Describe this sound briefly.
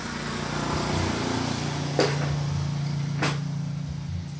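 Metal clanking.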